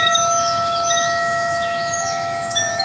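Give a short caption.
Wind chimes ringing.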